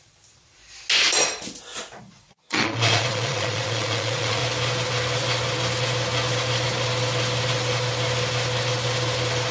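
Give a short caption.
A few sharp metal clinks and knocks.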